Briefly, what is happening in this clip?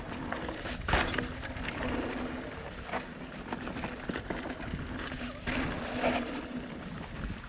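Mountain bike riding a dirt forest singletrack: tyres rolling over dirt and roots with wind on the microphone, and sharp knocks and rattles from the bike as it hits roots.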